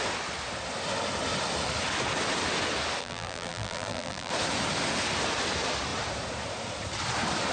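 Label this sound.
ocean waves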